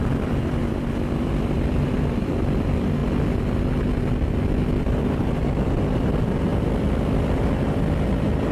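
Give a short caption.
Motorcycle engine running at steady highway speed, with wind rushing over the microphone.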